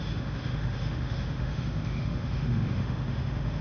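Steady low hum of an idling engine, with a run of short high bird chirps, about two or three a second, in the first second and a half.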